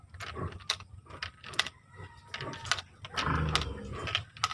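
Glass marbles and plastic parts clicking and tapping as marbles are loaded by hand into the spring-less magazine of a PVC-pipe marble toy gun: a series of irregular hard clicks.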